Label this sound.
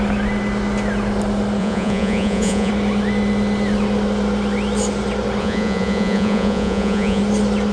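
machine tool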